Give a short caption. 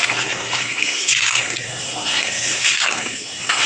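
Someone walking through a wet rice paddy: irregular sloshing, splashing steps.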